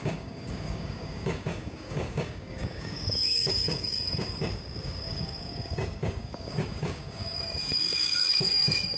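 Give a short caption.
EF81 electric locomotive and the Twilight Express sleeper cars pulling into the station past close by.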